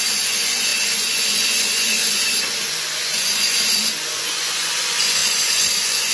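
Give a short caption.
Electric power tool fitted with two stacked cutoff wheels grinding down the steel crankshaft of a 5 hp flathead engine to remove its taper. The grinding runs continuously with short dips and surges as the wheels bite and ease off.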